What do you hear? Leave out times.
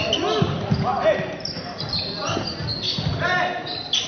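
Live basketball game in a sports hall: a basketball dribbled on the hall floor, with players and spectators calling out and talking, echoing in the large hall.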